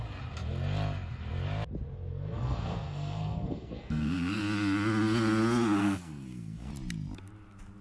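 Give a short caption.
Dirt bike engine revving hard on a timed lap of a dirt track. The revs repeatedly drop and climb again as it brakes and accelerates through the corners.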